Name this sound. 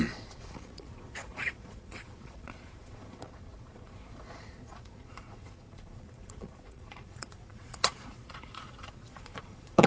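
thumps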